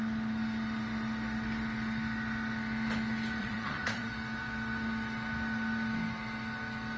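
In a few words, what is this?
furnace lift motor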